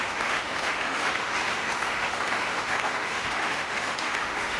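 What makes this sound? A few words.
applause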